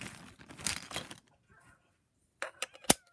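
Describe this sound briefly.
Toys being handled: rattling and clinking with a few sharp clicks.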